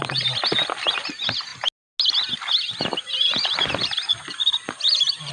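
A chorus of whistling-duck calls: many high, squeaky whistled notes overlapping throughout, with scattered short clicks. The sound cuts out completely for a moment just after two seconds.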